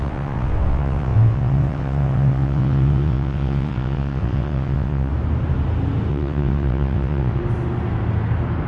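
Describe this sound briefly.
Street traffic.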